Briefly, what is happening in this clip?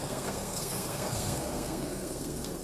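Beef steak sizzling on a hot cooking surface, a steady hiss that swells and eases, with a few sharp clicks and knocks of handling in between.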